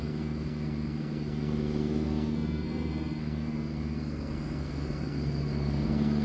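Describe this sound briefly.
A truck engine running under load, heard from inside the cab.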